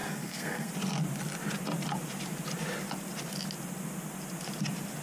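Light clicks and knocks of pliers and gloved hands working metal line clips and brackets on the rear suspension, sharper about a second in, around two seconds in and twice near the end.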